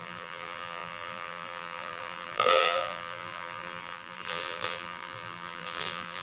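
A glass steamer lid is lifted off the pot with one short clatter about two and a half seconds in, over a steady hiss. Later, aluminium foil crinkles briefly as it is peeled back off the covered dish.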